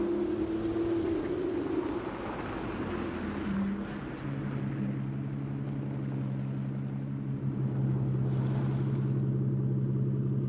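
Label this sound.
car engine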